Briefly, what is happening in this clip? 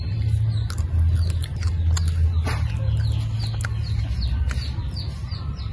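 Close-miked chewing of dried banana with small mouth clicks, while small birds chirp in many quick falling notes over a steady low hum.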